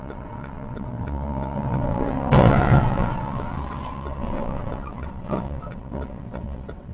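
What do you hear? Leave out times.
Road traffic picked up by a dashcam, with a faint regular ticking.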